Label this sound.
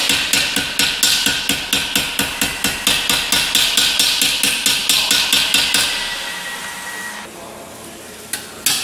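hammer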